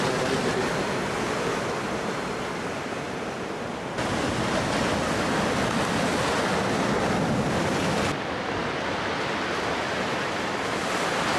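Ocean surf breaking and rushing, with wind buffeting the microphone; the noise shifts abruptly twice, about four and eight seconds in.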